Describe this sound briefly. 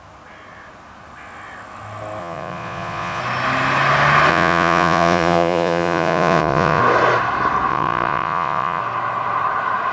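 2020 VW T-Roc R's turbocharged 2.0-litre four-cylinder engine, with tyre noise, as the car drives past under acceleration.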